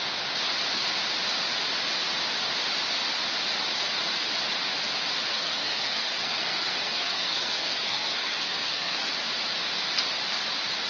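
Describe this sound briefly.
Heavy rain pouring down steadily on a road and surrounding roofs and vegetation, a dense, even hiss of falling water.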